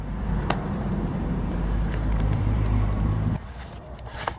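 Low, steady engine-like rumble with a few light clicks over it, cutting off suddenly about three seconds in.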